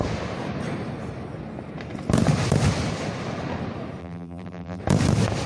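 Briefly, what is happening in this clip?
Aerial firework shells bursting at a display.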